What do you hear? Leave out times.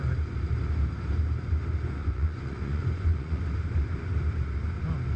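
Motorcycle riding at steady road speed: a continuous engine drone mixed with heavy wind rumble on the bike-mounted microphone.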